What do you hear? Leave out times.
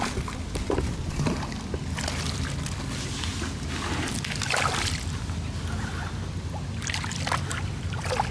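A hooked catfish thrashing and splashing at the water's surface as it is reeled in, in irregular splashes throughout, over a low steady hum.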